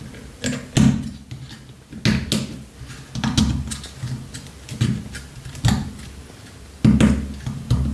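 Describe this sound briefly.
Small hammer tapping metal pins and parts of a Victorinox Cadet pocket knife during assembly.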